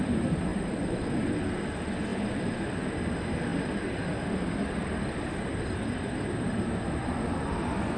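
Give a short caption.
L-159 jets' Honeywell F124 turbofan engines running steadily at low power on the ground, a rumble under a thin, constant high whine.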